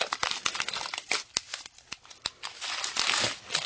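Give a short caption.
Small resealable plastic bags of diamond-painting drills crinkling as they are handled and turned over, in quick irregular crackles.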